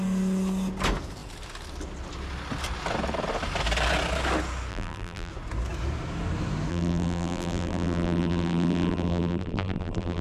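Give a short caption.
Garbage truck running.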